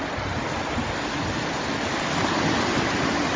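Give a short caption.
Small Mediterranean waves breaking and washing up a sandy beach.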